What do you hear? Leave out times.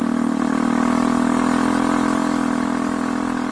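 Motorcycle engine pulling up a steep climb under steady load, growing louder.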